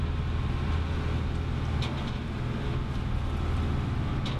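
A steel workboat under way, its GM Detroit Diesel 4-71 two-stroke diesel engine running with a steady low drone, mixed with wind and sea noise.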